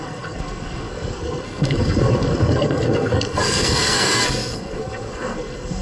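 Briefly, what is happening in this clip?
Water noise heard through an underwater camera.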